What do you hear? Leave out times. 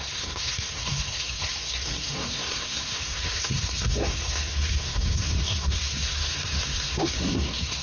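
Water spraying from an outdoor spigot onto grass, a steady hiss, while a Great Dane puppy paws and digs in the muddy puddle. A few short vocal sounds break in.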